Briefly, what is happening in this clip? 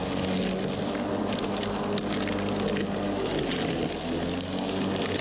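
Ryobi 40V brushless electric lawn mower running under load through brush, a steady hum from its motor and blade. Frequent clicks and cracks come from cut brush and debris striking the deck.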